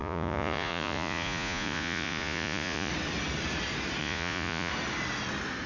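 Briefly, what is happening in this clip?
A vehicle passing by.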